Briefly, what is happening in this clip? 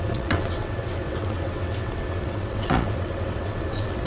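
Close-up eating sounds: fried pakoras being handled and chewed, with about five sharp clicks and taps at intervals, over a steady low hum.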